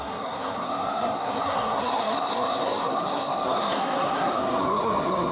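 Articulated light-rail tram passing close by, its running noise growing a little louder, with a steady high whine over the rumble and a short hiss about three and a half seconds in.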